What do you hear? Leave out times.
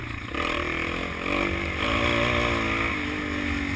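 Kawasaki KFX 400 quad's single-cylinder four-stroke engine revving up and down while riding over rough dirt, with wind noise and the chassis clattering over bumps.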